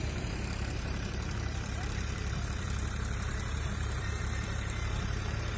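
An engine idling steadily: a low, even hum that does not change.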